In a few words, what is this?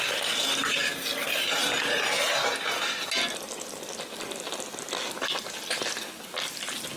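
stirring spoon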